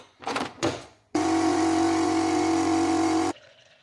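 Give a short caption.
Clicks and knocks of coffee capsules being handled.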